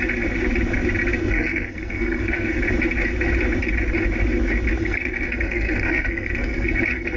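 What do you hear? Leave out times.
Engine of an off-road rally vehicle running steadily under way along a rough dirt track, with a continuous low rumble.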